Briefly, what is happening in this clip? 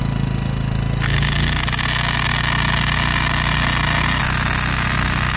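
A Powerhouse portable generator running steadily.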